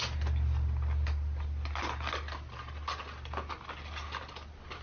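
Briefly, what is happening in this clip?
Crinkling and clicking of small paper and foil blind-bag packaging being unwrapped by hand, with scattered sharp clicks and a low hum underneath.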